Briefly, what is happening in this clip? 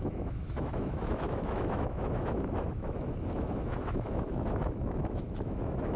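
Wind buffeting the microphone of a moving bicycle, a steady rumble throughout.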